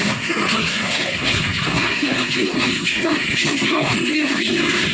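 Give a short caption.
Steady, noisy running of a mill's line-shaft machinery: two 18 HP diesel engines driving the shaft, pulleys and flat belts, a continuous din with a fast even pulse.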